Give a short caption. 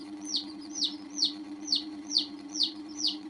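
Baby chicks peeping: a continuous run of short, high, falling chirps.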